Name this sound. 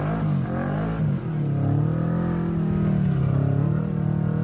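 side-by-side engine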